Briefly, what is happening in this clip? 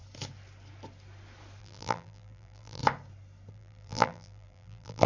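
Knife chopping on a cutting board.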